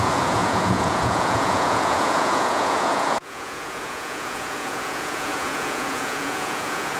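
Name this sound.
train horn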